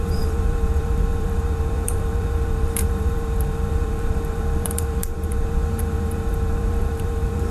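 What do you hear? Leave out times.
Steady background hum with a held mid tone, with a few faint light clicks of steel tweezers working the metal cover off a small SIM-card connector.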